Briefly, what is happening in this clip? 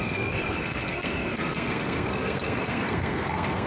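Škoda 14T tram standing at a stop with its doors open.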